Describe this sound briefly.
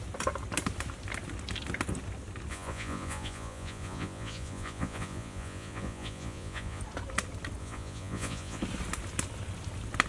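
Battered fish steaks deep-frying in hot oil in a wok: a steady sizzle with frequent irregular crackles and pops.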